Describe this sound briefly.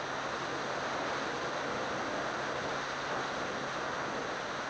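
Seawind seaplane in flight, heard from an onboard camera.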